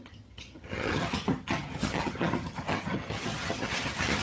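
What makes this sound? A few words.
plastic packaging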